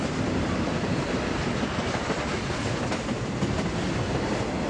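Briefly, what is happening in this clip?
Double-stack intermodal container freight train rolling past close by: a steady, loud rolling noise of steel wheels on rail, with the faint clatter of the cars going by.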